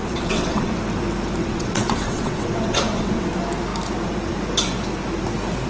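Metal spoon stirring noodles in a pot of boiling broth, clinking sharply against the metal pot about four times over the steady bubbling.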